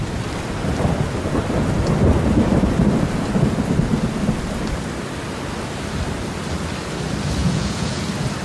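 Thunderstorm: a low rumble of thunder over steady rain. The rumble swells about a half to three and a half seconds in, then settles into an even rain hiss.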